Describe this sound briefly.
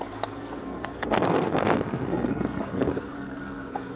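Engine of a Toyota 4x4 running under load inside the cab while driving a rough dirt mountain track, with scattered knocks and rattles from the bumpy ground.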